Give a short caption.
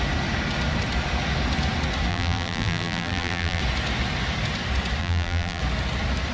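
HO scale bilevel passenger cars rolling past on model track, a steady rumbling noise of small metal wheels on rail.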